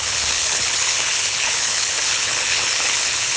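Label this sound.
frying food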